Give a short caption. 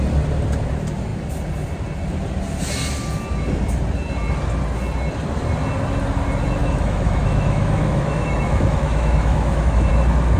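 Tractor-trailer's diesel engine running under load as the rig backs its trailer up a slope in heavy rain.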